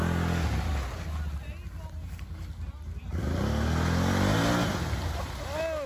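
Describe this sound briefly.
Can-Am Renegade X mr 1000R ATV's V-twin engine revving hard as it is driven through deep bog water, its pitch rising and falling.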